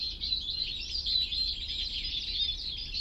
Cleveland Way, Filey, UK - sounds at a mist net ...
sounds at a mist net ... a bird ringing site ... a recording of a recording of a tape loop used to attract birds to the area ... parabolic ... background noise ... conversations from a dog owner ... plus the mating call of a reversing vehicle ...
England, United Kingdom, 15 October 2019